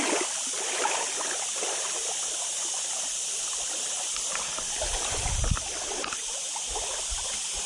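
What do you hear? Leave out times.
Small waves lapping and trickling at a muddy lake shore, a steady wash of water, with occasional low rumbles and knocks.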